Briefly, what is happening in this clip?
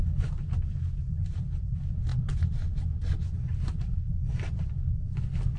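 Plastic sheeting crinkling and rustling in irregular bursts as it is pulled and tucked along a ceiling beam, over a steady low rumble.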